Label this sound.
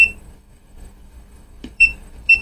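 LCR meter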